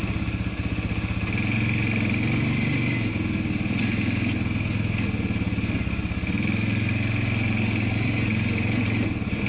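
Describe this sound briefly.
ATV engine running as the quad is ridden slowly along a rough dirt trail.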